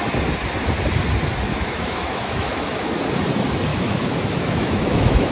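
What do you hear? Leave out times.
Ocean surf breaking and washing onto a rocky shore, a continuous rushing of waves, with wind gusting on the microphone.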